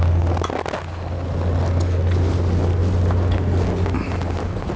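BMW K100's four-cylinder engine idling with a steady low hum that dips briefly about a second in, with small clicks and taps of parts being handled at the fuel tank.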